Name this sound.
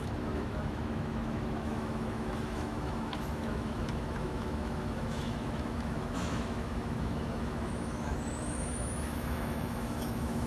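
power screwdriver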